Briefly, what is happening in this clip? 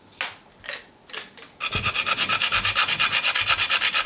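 A whole nutmeg being grated on a small metal hand grater.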